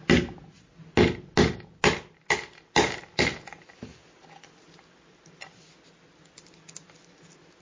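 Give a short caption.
Walnuts being cracked on a wooden cutting board with a ridged metal-headed meat mallet.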